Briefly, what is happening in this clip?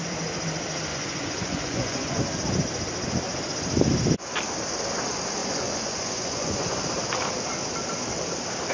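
Steady high-pitched hiss of outdoor ambience.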